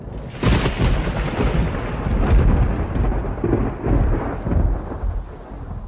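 Thunder with rain: a sharp crack just under half a second in, then a long low rumble over a steady hiss, slowly fading out near the end.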